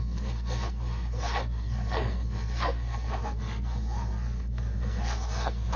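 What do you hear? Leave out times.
Fingers and nails scratching and rubbing over a shiny fabric zippered pouch, in a string of quick, irregular swishing strokes over a steady low hum.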